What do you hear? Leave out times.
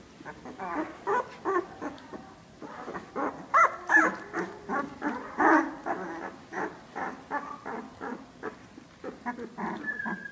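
Two-week-old Australian Labradoodle puppies making rapid short grunts, squeaks and whimpers.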